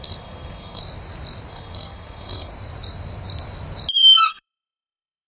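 Crickets chirping: a steady high trill with louder chirps about twice a second. About four seconds in, it is cut off by a short, loud squeak of a shower's hot-water tap handle being turned, and then the sound stops.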